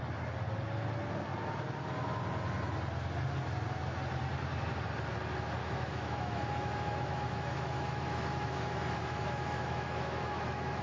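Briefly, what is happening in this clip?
KiHa 40 diesel railcar's engine running hard under power.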